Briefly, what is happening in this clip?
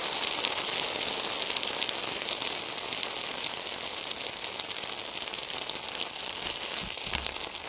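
Red-hot metal ball pressed into a burger, sizzling and crackling as it sears the bun, patty and toppings.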